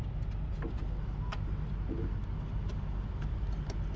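Cummins X15 diesel truck engine idling with a steady low rumble, and a few sharp plastic clicks as the fuse box cover beside it is handled.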